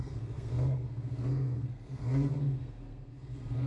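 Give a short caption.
Old flatbed rat-rod truck's engine revving up and down over and over as the truck spins circles in snow.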